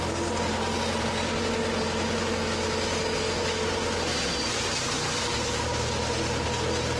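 Diesel engine of a JCB backhoe loader running steadily, heard from inside its cab as the machine is driven; the engine note shifts slightly about halfway through.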